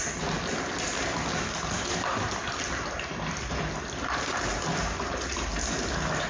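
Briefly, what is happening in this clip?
French bulldog puppies eating dry kibble from a stainless steel bowl: a busy run of small crunches, smacks and clicks of kibble against the metal.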